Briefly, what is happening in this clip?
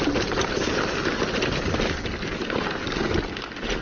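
Zero 10X electric scooter riding down a dirt forest trail: steady rumble of tyres on the ground mixed with wind noise.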